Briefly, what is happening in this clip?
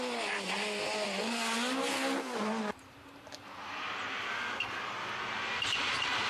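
Rally cars driven hard on a tarmac stage, in short clips that cut abruptly from one car to the next: engines revving high and dropping with each gear change and lift for the corners. The cars heard include a Citroën Saxo, a Peugeot 205 and a Subaru Impreza WRC.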